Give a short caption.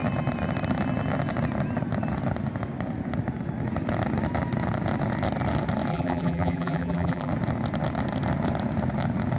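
Big fireworks display: a dense, unbroken barrage of bangs and crackles.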